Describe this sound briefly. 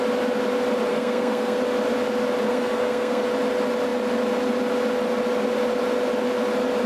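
Fog cannon running: a steady rush of air and spray from its fan and misting nozzles, with a steady hum.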